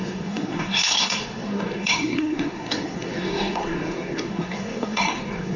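Metal spoon clinking against a ceramic soup bowl as it stirs: a quick flurry of clinks about half a second in, the loudest, then a sharp single clink and a few fainter ones spread through the rest.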